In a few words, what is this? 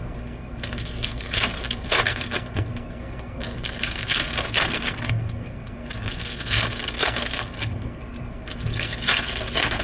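card pack wrapper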